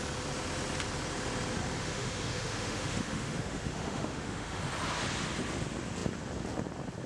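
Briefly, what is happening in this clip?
Steady road rumble and wind noise from a vehicle driving across a bridge.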